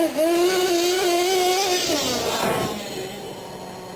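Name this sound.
RC car engine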